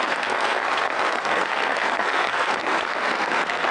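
Audience applauding: many hands clapping together without a break.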